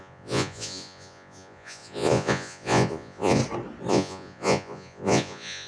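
Dressmaking shears snipping through fabric along a paper pattern: one snip near the start, a pause, then a steady run of cuts about two a second from about one and a half seconds in.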